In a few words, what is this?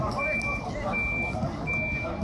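reversing alarm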